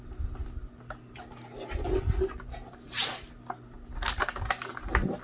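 Clear plastic clamshell packaging being handled after it is slid out of a cardboard box: scattered plastic taps and clicks, with a short scraping rustle about two and a half seconds in and a quick run of clicks near the end.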